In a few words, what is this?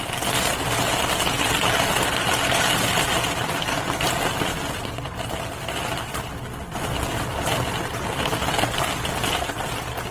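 rain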